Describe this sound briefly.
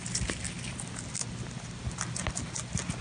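Pet rabbit chewing leafy greens close to the microphone.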